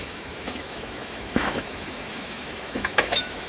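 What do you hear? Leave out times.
A steady high insect drone, with about nine light knocks and clicks scattered through it.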